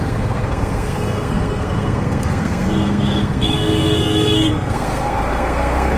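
Yamaha MT-15's single-cylinder engine running steadily under way, with wind and road rumble. A vehicle horn sounds twice, a short toot about two and a half seconds in and a longer one just after.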